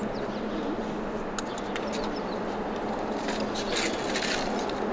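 Outdoor background noise with faint small-bird chirps and scattered light clicks, a few of them bunched together about three and a half to four and a half seconds in.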